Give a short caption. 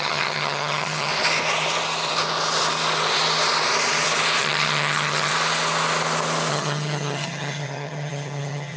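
Car driving, steady engine and road noise.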